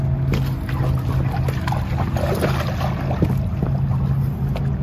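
Boat engine idling with a steady low hum, while a dog wades in and splashes through shallow water at a boat ramp.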